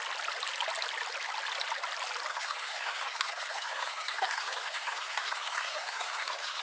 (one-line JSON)
{"title": "Derrysallagh, Geevagh, Co. Sligo, Ireland - Babbling Stream", "date": "2019-06-19 12:00:00", "description": "Recorded in the middle of a calm sunny day. Zoom H1 positioned as close to the surface of the stream as possible.", "latitude": "54.09", "longitude": "-8.22", "altitude": "85", "timezone": "Europe/Dublin"}